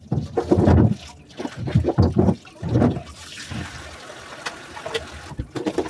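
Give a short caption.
Kitchen tap running into a steel sink, with irregular splashing and knocks as carrots are washed and a chopping board is rinsed under the stream.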